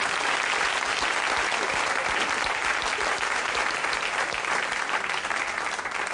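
Studio audience applauding steadily, the clapping dying away near the end.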